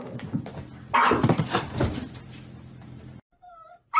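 Small dog howling and whining in several bouts. Near the end, one short high yip.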